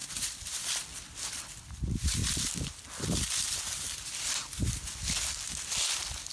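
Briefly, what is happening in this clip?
Footsteps crunching and rustling through dry grass as a person and a leashed tracking dog walk along.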